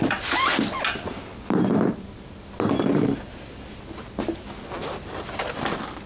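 Rubber motorcycle tire rubbing and squeaking against a spoked wheel rim as its bead is worked off by hand. There are thuds about two and three seconds in, the first the loudest, then lighter handling noises.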